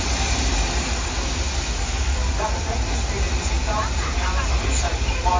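A staged flash flood: a torrent of water rushing and churning down a paved street, a loud steady rush with a deep rumble underneath.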